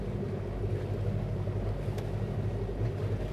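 Sailboat's inboard engine running steadily at low revs in forward gear, a low even hum.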